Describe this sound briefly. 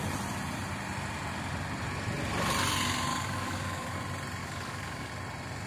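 Express train's running noise heard from the coach doorway.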